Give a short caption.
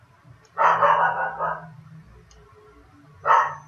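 Pet dog barking in the room.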